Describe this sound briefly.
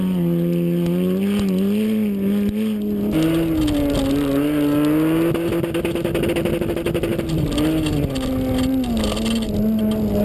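Mitsubishi Magna V6 engine at racing revs, its note climbing and dropping again and again as the driver accelerates, lifts and changes gear.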